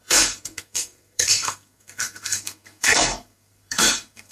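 Eggs cracked against the rim of a food processor's stainless steel bowl: a few sharp taps and clicks, the loudest near the start, about three seconds in and near the end.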